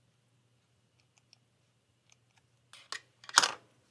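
A correction-tape (white-out) dispenser and pen handled on paper to cover a written mistake: a few faint clicks, then two short scratchy swipes near the end, the second the louder.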